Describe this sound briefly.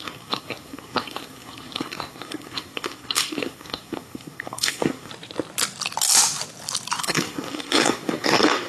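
Close-miked crunching and chewing of potato chips and a grilled cheese sub, an irregular stream of crisp crackles.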